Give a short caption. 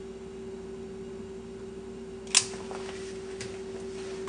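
A few sharp clicks over a steady low hum.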